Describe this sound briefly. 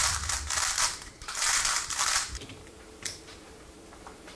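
GAN 356X magnetic speedcube turned rapidly by hand: bursts of quick plastic clicking and clacking as the layers snap into place.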